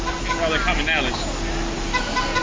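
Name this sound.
street crowd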